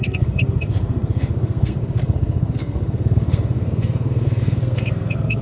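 XP MI-4 pinpointer beeping in quick, evenly spaced runs of short high beeps, up to about half a second in and again about four and a half seconds in, as it is pushed into wet sand close to a target. Under it runs a steady low rumble.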